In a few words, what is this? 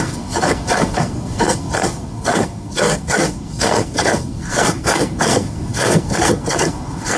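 coconut scraper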